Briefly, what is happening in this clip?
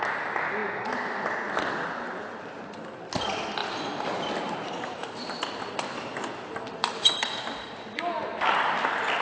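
Table tennis rallies: the plastic ball clicks sharply off bats and table in quick alternation, over a hall's background of voices.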